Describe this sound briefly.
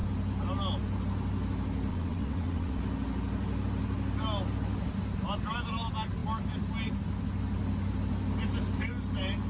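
Inside the cab of a moving 1957 Chevy pickup, its twin-turbo destroked 6-litre V8 drones steadily, with a man talking intermittently over it.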